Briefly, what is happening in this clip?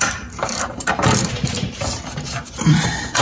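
Ratchet wrench clicking in short bursts as a stubborn exhaust nut is worked back and forth to free it, the nut now turning.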